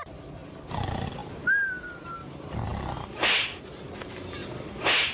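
A dog growling and snarling under a cardboard box, with two loud harsh bursts about a second and a half apart.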